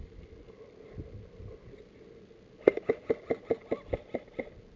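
Airsoft rifle firing a quick string of about ten shots close by, roughly five a second, each a sharp click with a short mechanical whir, starting about three seconds in.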